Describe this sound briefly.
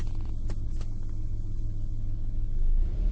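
Car engine idling steadily at a fast warm-up idle a few minutes after a cold start, heard from inside the cabin.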